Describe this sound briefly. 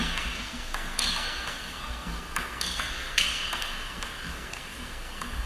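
Table tennis ball in a rally: quick, irregular sharp clicks as the celluloid or plastic ball strikes the paddles and the table top, some with a short high ring.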